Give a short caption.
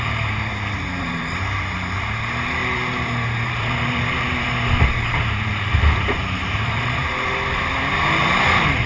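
Mini jet boat running at speed, heard from on board: a steady rush of water with the engine note rising and falling several times.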